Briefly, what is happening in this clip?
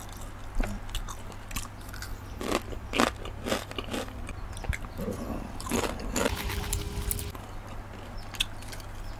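Close-up crunching and chewing of crispy chips, with irregular sharp bites and crunches.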